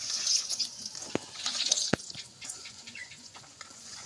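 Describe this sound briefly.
Hand squeezing and breaking boiled dried jujubes in a stainless steel bowl: wet squishing and rustling of the soft fruit.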